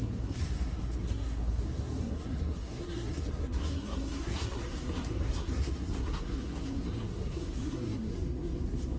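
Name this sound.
rumble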